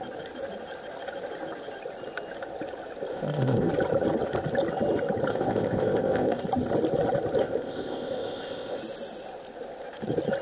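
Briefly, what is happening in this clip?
Underwater water noise heard through a camera housing, a scuba diver's breathing on a regulator.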